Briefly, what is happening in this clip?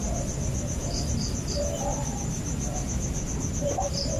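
A cricket chirping steadily in the background, a fast even train of high pulses, with faint rubbing of an eraser wiping marker off a whiteboard.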